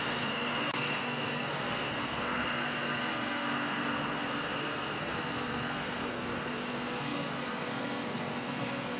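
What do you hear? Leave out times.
Steady machinery noise of an aircraft carrier's hangar bay: ventilation hum mixed with the engine of an aircraft tow tractor.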